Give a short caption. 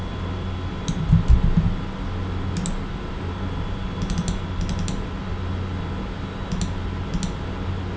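Computer keyboard keys and mouse buttons clicking now and then, singly and in short clusters, over a steady low electrical hum.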